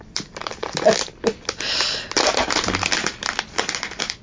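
Plastic snack packet crinkling as it is handled and torn open, with a short tear about two seconds in.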